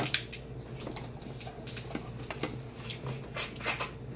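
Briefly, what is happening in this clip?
Hands rummaging through shell-on seafood in a speckled enamel roasting pot.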